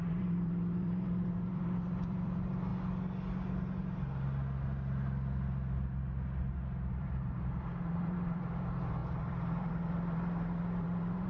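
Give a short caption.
1992 Ford Mustang GT 5.0 V8, fitted with a BBK off-road H-pipe and MagnaFlow Competition cat-back exhaust, cruising at about 2,000 rpm, heard from the driver's seat.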